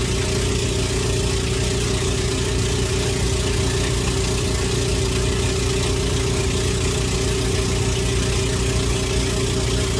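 A steady mechanical hum with a low rumble and one constant mid-pitched tone, unchanging throughout, as from an engine idling.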